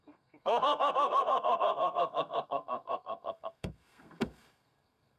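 Hearty laughter, a rapid run of 'ha-ha' bursts slowing over about three seconds. Then two sharp knocks about half a second apart, as of a blow on a wooden table.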